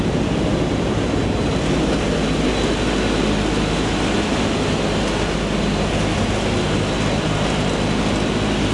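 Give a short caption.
B-17 Flying Fortress's four Wright R-1820 Cyclone radial engines droning steadily in flight, heard inside the fuselage with rushing air noise over them.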